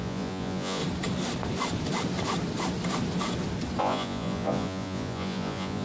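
Nylon paracord being threaded and pulled through a knot by hand: a run of faint rubbing strokes of cord on cord, then two small sharp clicks a little under a second apart.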